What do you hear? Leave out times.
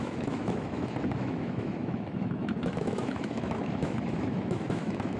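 Fireworks display in full barrage: a dense, continuous stream of bangs and crackles overlapping one another without a pause.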